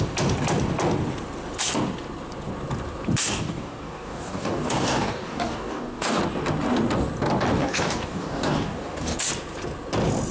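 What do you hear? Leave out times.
Pneumatic nail guns firing nails through plywood roof sheathing into wooden rafters: sharp shots, some in quick runs and some single, with the knock of boards being set down.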